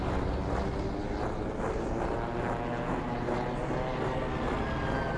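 Propeller aircraft engine droning over a steady rush of noise, with a faint whine falling in pitch in the second half.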